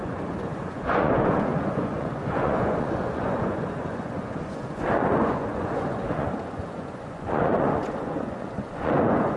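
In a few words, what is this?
volcano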